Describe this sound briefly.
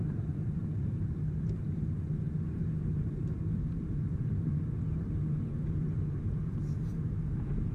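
A boat motor running steadily with a low rumble.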